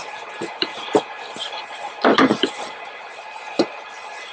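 Hands handling and folding a cloth bandana on a woven table mat: a swish of fabric at the start, then scattered light clicks and knocks against the table, the loudest a quick cluster about two seconds in.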